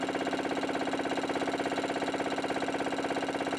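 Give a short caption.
Matsubara CMH 114A two-stage reciprocating marine air compressor running steadily, driven by its electric motor.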